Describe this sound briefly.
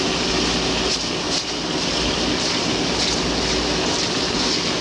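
Ground beef sizzling and crackling in a hot pot, a steady frying hiss with small pops.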